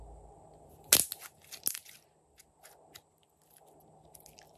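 Glossy purple slime being squeezed and folded by hand, giving two loud sharp crackling pops about a second apart, then softer scattered clicks and pops.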